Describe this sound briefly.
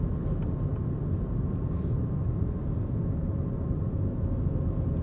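Steady low rumble of a car driving, heard from inside the cabin: tyre and engine noise.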